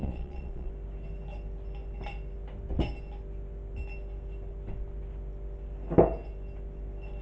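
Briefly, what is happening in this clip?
Scattered light clicks and knocks from a kitten playing with a feather-and-pompom wand toy on a bed.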